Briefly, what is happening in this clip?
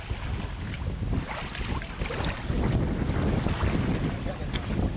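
Wind buffeting the camera microphone as a steady low rumble.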